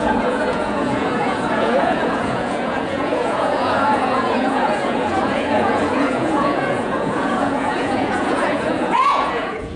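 Many voices of an a cappella vocal group sounding at once in a dense, busy mix that echoes in the hall. About eight and a half seconds in, one voice gives a loud rising whoop, then the voices stop together right at the end.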